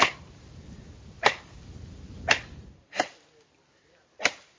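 A small hand axe chopping into a live oak branch: five sharp blows, roughly one a second.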